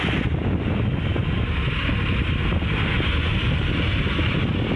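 Wind buffeting the microphone over the steady rush of engine and road noise while riding a two-wheeler along a city road.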